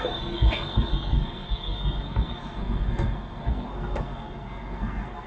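Steady low background rumble and hum of the recording room, with a few sharp mouse clicks as desktop menu items are chosen.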